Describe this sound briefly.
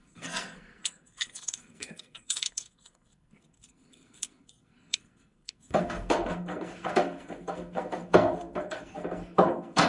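Hands handling a furnace blower motor's capacitor and wiring.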